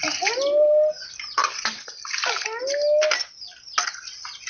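Water with rice poured and sloshed from a steel bowl into a cooking pot, with a few sharp clinks of small steel utensils. A child's drawn-out voice rises and holds twice.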